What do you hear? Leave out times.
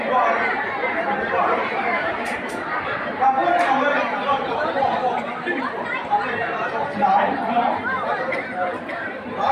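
Several voices talking over one another, without a break.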